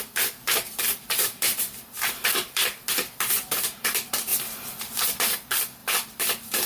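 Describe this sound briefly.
A deck of oracle cards being shuffled by hand.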